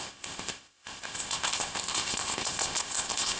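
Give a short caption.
A pointed plastic assembly tool and fingers working the tabs of a 3D paper puzzle piece into their slots: a run of small scratching, rubbing and clicking sounds of the tool against card, in bursts with brief pauses.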